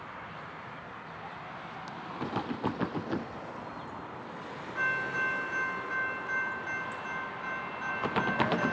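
Approaching freight train, led by a Norfolk Southern GE AC44C6M locomotive, with a rising rumble and some clattering knocks. About four and a half seconds in it sounds one long blast on its Nathan P5 five-chime air horn, a steady chord that holds to the end.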